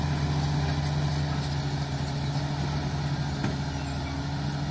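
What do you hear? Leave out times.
Komatsu D85 crawler bulldozer's diesel engine running steadily under load as the dozer pushes soil with its blade, growing gradually fainter as the machine moves off.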